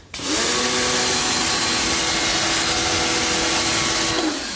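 DYLECT Ultra Flow Plus 1900 W electric pressure washer starting up: the motor whine rises to speed and runs steadily under the hiss of the water jet, then winds down and stops about four seconds in.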